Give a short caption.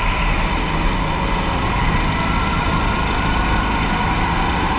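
A racing go-kart heard from on board, driven at race pace: a steady whine that rises and falls slowly in pitch with speed through the corners, over a constant low rumble.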